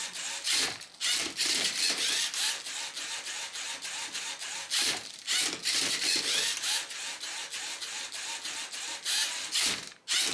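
LEGO Mindstorms NXT servo motors and plastic gears whirring and rattling as the Mindcuber robot turns and flips a Rubik's cube to scan its colours a third time. A steady mechanical rattle is broken by three louder clatters: near the start, mid-way and near the end.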